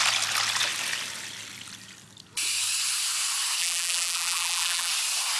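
Wet goji berries and leaves tipped from a glass bowl into a stainless steel colander, with water splashing and trickling away and fading out. About two and a half seconds in, a garden hose spray nozzle comes on abruptly: a steady hiss of water spraying over the berries and leaves in the colander to rinse them.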